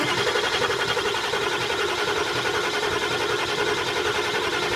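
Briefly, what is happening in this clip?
2001 Ford 7.3 Powerstroke V8 turbodiesel cranking on its starter, the solenoid jumped with the key off so the engine turns over without firing.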